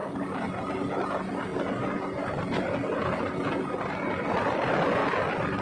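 Speedboat engine running steadily at speed, with the rush of water and wind over the open boat.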